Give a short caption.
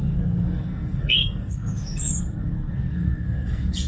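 Orange-headed thrush (anis merah, Geokichla citrina) singing.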